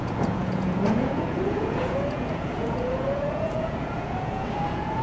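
Nagoya Municipal Subway 3050-series train heard from inside the car as it pulls away and accelerates. Its inverter-driven traction motors whine, rising steadily in pitch from about a second in, dropping back near the end and starting to rise again, over the rumble of the car on the track.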